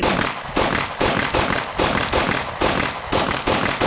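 Grand Power K100 pistol firing a steady rapid string of shots, about ten in a row at roughly two to three a second.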